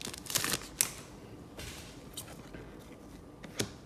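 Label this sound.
card pack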